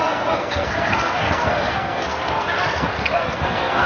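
A handball bouncing repeatedly on an indoor court floor during play, over the steady murmur and voices of a large arena crowd.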